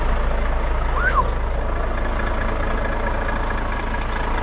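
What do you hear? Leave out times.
Volvo truck's diesel engine idling steadily close by.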